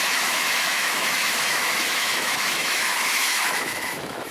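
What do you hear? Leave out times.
Fast passenger train running through the station without stopping.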